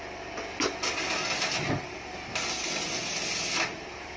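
Arc welding on a steel exhaust pipe joint: the crackling hiss of the welding arc in two runs of about a second each, the first starting about a second in, each beginning with a sharp strike, with short pauses between.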